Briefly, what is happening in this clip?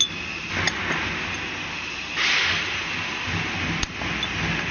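Hammer striking a screwdriver held against the steel lock nut and washer of a pellet mill roller assembly: sharp metal clinks in small irregular clusters.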